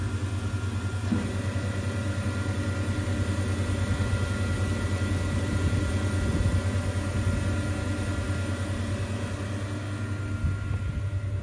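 Sliding table saw with scoring unit running with no cut under way: its motors and arbors give a steady low hum with a thin whine on top. A second, higher whine joins about a second in, and there is a brief louder swell near the end.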